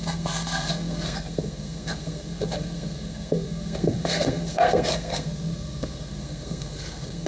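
Hard plastic Play-Doh Fun Factory press being handled: scattered clicks and scraping, with a sharp plastic clack about four and a half seconds in as the yellow lever is pushed down to squeeze the dough out.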